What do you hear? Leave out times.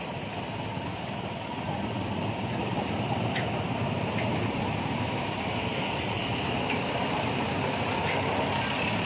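Busy city street traffic: vehicle engines and tyres making a steady noise.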